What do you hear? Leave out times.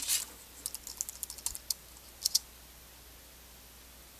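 Computer keyboard typing and mouse clicking in scattered short runs, over a faint steady low hum.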